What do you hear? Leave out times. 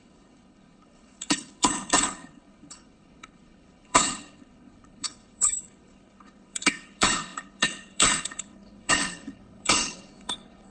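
Hammer blows on a steel drum-brake shoe from an Ashok Leyland bus.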